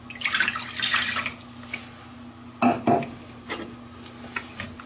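Water poured from a glass measuring cup into a pot, splashing for about a second. About two and a half seconds in come two sharp knocks close together, then a few faint clicks.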